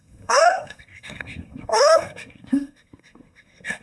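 Cavalier King Charles Spaniel puppy giving two short, high-pitched yips, each rising in pitch, about a second and a half apart, with faint breathing and scuffling between them. She is excited and jumping at a plush toy held out of her reach.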